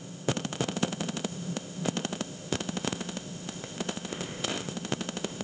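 Stylus tip ticking and scratching on an iPad's glass screen as quick pen strokes are drawn: clusters of faint clicks about once a second, with a few sharper taps near the end, over a low steady hum.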